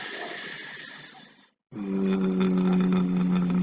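A man's breathy exhale fading out over the first second and a half, then a long held hesitation sound, "uh", that lasts about two seconds.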